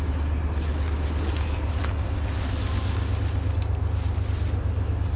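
Steady wind rumbling over the camera microphone.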